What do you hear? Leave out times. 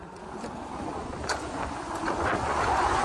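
Wind buffeting the microphone and tyres rumbling on a dirt trail, growing steadily louder as a CS20 electric dirt bike accelerates under its hub motor's torque.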